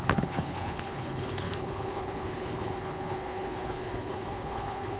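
Steady mechanical hum with a few constant tones in it, and a sharp click about a third of a second in, followed by a softer one.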